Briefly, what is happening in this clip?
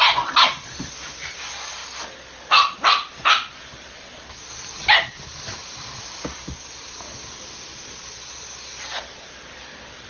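A Shiba Inu barking at a vacuum cleaner that is being run over her bed: a dozen or so short, sharp, high barks at irregular intervals, some in quick runs of two or three, over the steady hiss of the running vacuum.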